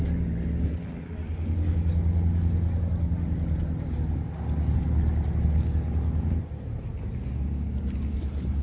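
Motorboat engine running with a loud, steady low drone that eases slightly in level a couple of times.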